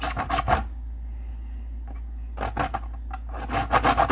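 A small piece of purple wax candle being grated on a metal grater: quick, even rasping strokes, about six a second. They stop just under a second in, come back as a few single strokes, and resume at full speed near the end.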